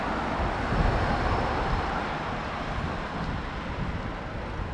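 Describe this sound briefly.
Steady street noise of road traffic on the adjacent road, with wind buffeting the microphone of a camera carried on a moving bicycle.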